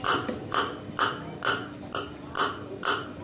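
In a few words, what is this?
clicks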